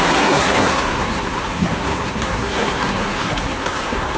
風櫃里, Penghu County - Waves and tides
Wave, On the rocky coast
Zoom H6 + Rode NT4